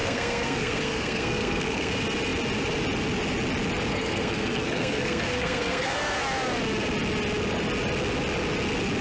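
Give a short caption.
ZMR180 racing quadcopter's brushless motors and propellers whining steadily, heard from the onboard camera.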